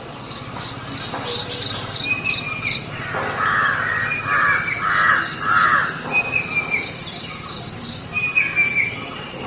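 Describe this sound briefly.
Banded bay cuckoo singing: groups of three or four loud whistled notes, repeated several times. Insects chirp throughout in quick pulses.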